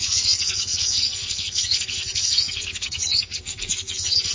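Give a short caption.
Bird-lure recording of many small songbirds chirping and calling at once: a dense, rapid, high-pitched twittering, meant to draw small birds in, over a steady low hum.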